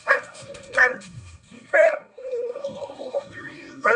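Dogs barking: four short, sharp barks at uneven intervals, with quieter pitched dog sounds between them.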